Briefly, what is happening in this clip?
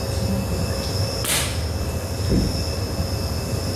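A single sharp slap-like crack.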